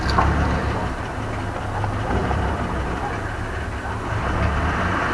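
Electric drill running steadily with a low hum as it bores deeper into a rusted, stripped screw in a truck door handle mount, easing off near the end.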